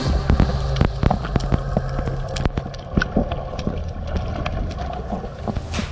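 Underwater sound picked up by an action camera in its waterproof housing: a muffled low rumble with scattered sharp clicks and crackles.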